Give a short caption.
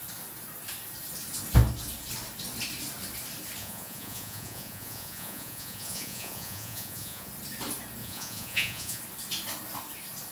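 Shower water running: a steady spray of water with scattered splashes and sharp knocks.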